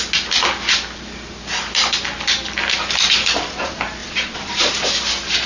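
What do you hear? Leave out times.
A corgi's claws clicking and scuffling on a hardwood floor as it gets up, turns and hops about on a fleece mat, in several quick clusters of sharp taps.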